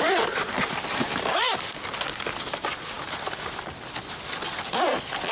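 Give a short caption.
Folding solar panel being packed into its fabric carry case: a few sharp clicks and knocks as the panel and case are handled.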